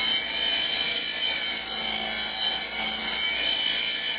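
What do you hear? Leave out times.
Delta bench grinder's stone wheel grinding the edge of a steel commercial mower blade.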